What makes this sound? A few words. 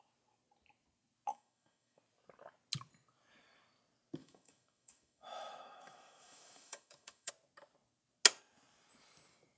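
sound effects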